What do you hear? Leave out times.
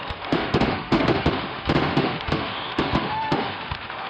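Fireworks display.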